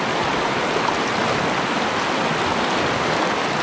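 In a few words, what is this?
rapids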